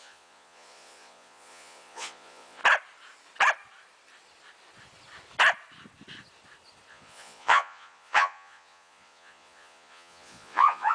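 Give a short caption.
Shetland Sheepdogs barking excitedly in play, eager for the ball.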